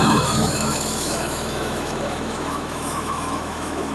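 1949 Case D tractor's four-cylinder engine running with the throttle opened, pulling the tractor along in third gear. It is loudest at first and eases to a steady note about a second in.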